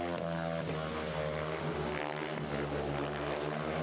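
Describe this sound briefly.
250cc speedway solo bike engine racing round the dirt oval, its note rising and falling again and again as it is opened up on the straights and eased into the bends, over a steady low drone.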